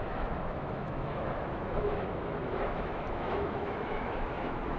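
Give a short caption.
Jet airliner engines.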